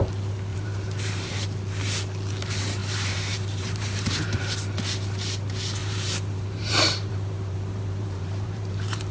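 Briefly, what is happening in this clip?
Gloved hands handling a paint cup and paper towels.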